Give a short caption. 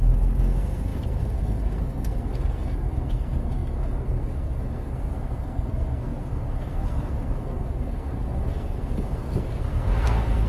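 A car driving, heard from inside the cabin: steady engine and road noise, with the engine note shifting several times as the car changes speed.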